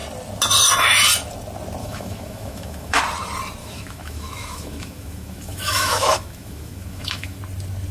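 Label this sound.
ladle stirring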